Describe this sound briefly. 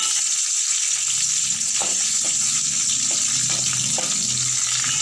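Curry leaves and green chillies sizzling in hot oil in an aluminium kadai during a tempering.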